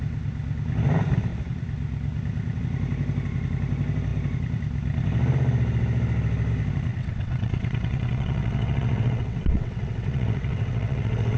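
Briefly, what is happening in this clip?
Yamaha Royal Star motorcycle's V4 engine running steadily at low revs under a rider.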